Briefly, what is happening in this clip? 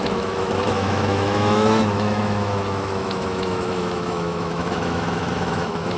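Yamaha DT200R's two-stroke single-cylinder engine under way.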